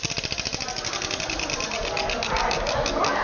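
Spinning prize wheel ticking as its pointer flicks over the pegs, a rapid run of clicks that slows steadily as the wheel winds down.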